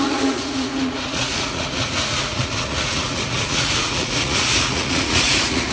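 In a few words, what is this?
steam locomotive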